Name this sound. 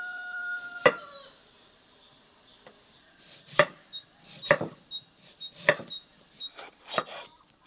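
rooster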